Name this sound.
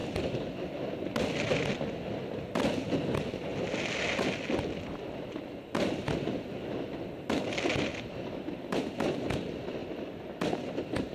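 fireworks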